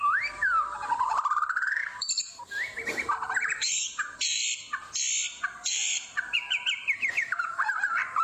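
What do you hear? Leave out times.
White-rumped shama (murai batu) singing continuously: a varied run of loud whistled phrases, rapid trills and sharp chips, with hardly a pause.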